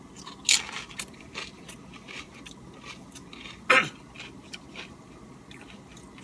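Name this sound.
tortilla chip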